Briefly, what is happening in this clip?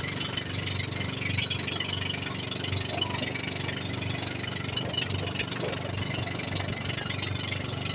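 Outrigger boat's engine running steadily at cruising speed: a constant low hum with a steady hiss above it.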